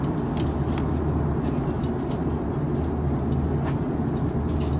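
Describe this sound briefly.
Steady low rumble of cabin noise inside an Airbus A340-300 airliner, engine and airflow noise with a deep hum, and a few faint light clicks.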